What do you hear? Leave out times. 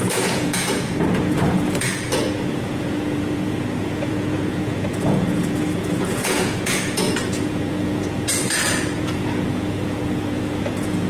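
Brother industrial lockstitch sewing machine in use in short runs of stitching.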